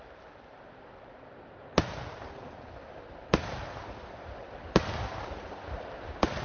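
Aerial firework shells bursting overhead: after a quiet couple of seconds, five sharp bangs come roughly every one and a half seconds, each trailing off in a rolling echo, over a growing background rumble of further bursts.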